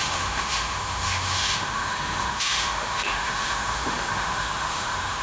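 Dye liquid splashing and dripping as wet tie-dyed cloth is lifted from and dipped back into a steel pot of dye, a few short splashes with the loudest about halfway through, over a steady hum.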